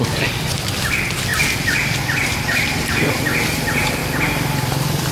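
A bird calling a quick, evenly repeated two-note phrase, a lower note then a higher one, about nine times over some three seconds. Underneath runs a steady low hum, with a couple of sharp clicks near the start.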